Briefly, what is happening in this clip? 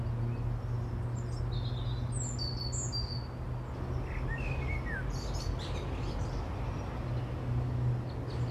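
Garden birds singing.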